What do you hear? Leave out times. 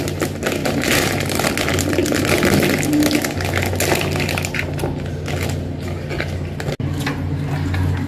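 Plastic food packaging crinkling and rustling as hands open an instant topokki pack with scissors and handle the sealed rice cakes.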